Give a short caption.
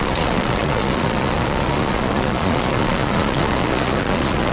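Breadcrumb-coated chicken cutlets deep-frying in a pan of hot oil: a steady sizzle with scattered crackling pops.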